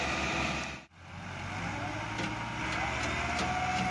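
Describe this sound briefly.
Massey Ferguson 385 tractor's diesel engine running hard under heavy load, pulling a trolley piled with sugarcane.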